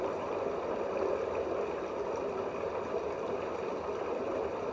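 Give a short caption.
Steady rushing, gurgling water noise in the angelfish pond.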